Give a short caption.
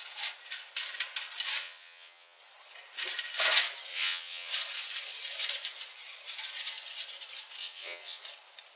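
Thin strip of clear plastic bottle crinkling and crackling in the hands as it is pulled and gathered into loose coils.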